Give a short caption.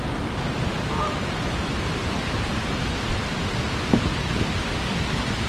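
Canada geese honking.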